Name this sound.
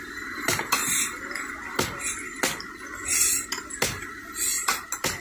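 hatchet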